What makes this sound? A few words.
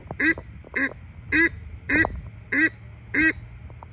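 duck call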